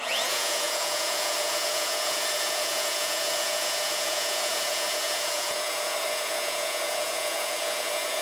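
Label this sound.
belt grinder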